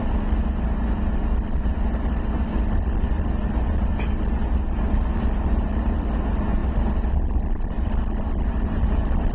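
Steady cab noise of a large vehicle cruising at highway speed: a deep, even engine drone with road and tyre noise.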